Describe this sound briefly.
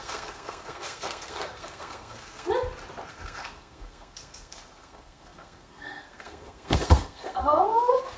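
Wrapping and tissue paper rustling and tearing in several bursts as a dog pulls at a present, with a few short pitched sounds in between.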